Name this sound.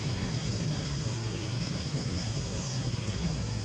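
ambient noise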